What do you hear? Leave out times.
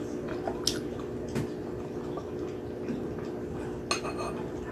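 Close-up eating sounds: wet mouth noises of chewing meat.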